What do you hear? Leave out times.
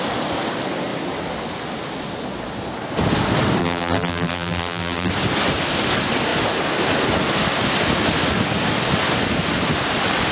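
Sea waves washing and churning, with wind buffeting the microphone in gusts.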